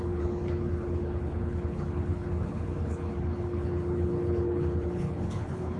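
Hydraulic elevator car rising one floor, its pump running with a steady hum over a low drone. The tone changes slightly near the end as the car nears the floor.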